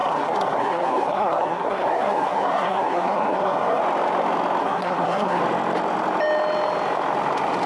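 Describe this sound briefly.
Cabin noise of a Piper Cherokee Six during landing rollout and taxi: the six-cylinder Lycoming engine running at low power under steady airflow and rumble.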